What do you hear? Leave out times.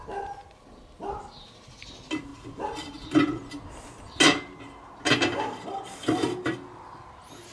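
Metal cooking grate and ceramic pizza stones being set into a mini kamado grill.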